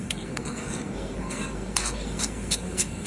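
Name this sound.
scope knob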